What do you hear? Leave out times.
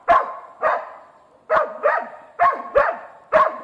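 Small hunting dog baying a wild boar.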